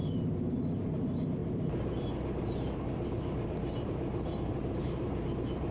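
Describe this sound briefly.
Farm harvest machinery running steadily: an engine hum with a continual clatter and rattle of working parts, its sound shifting abruptly several times.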